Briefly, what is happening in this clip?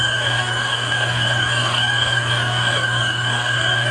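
DF64 single-dose coffee grinder's motor and 64 mm flat burrs grinding coffee beans with a loud, steady, shrill whine.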